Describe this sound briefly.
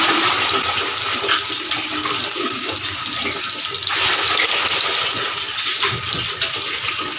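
Oil sizzling steadily in a metal wok as chopped onions and red chilies fry, with the occasional scrape of a spatula.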